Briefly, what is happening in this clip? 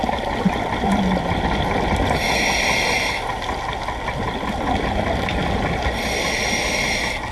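Underwater sound of a scuba dive: a steady wash of water noise and bubbling.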